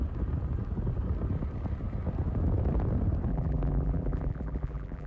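Wind buffeting the microphone of a camera held out of a moving vehicle: a loud, gusty rumble over the vehicle's road noise. It eases a little near the end.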